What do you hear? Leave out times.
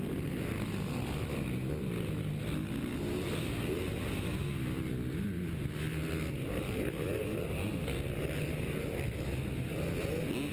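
Motocross bike engines revving and changing pitch over heavy rumble and wind noise on a helmet-mounted camera.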